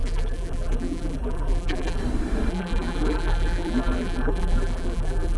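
Steady low room hum from the recording setup, with a few faint computer clicks, a pair of them about one and a half seconds in.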